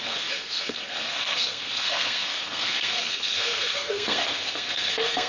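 A cloth rag wiped across a hard table top, a soft rubbing hiss, with a few light knocks.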